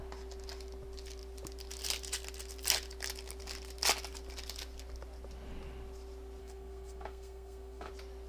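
A trading-card booster pack wrapper being torn open by hand, crinkling and ripping in a quick cluster of crackles that starts about one and a half seconds in and is loudest in the middle. Afterwards only a few light clicks remain, over a steady faint hum.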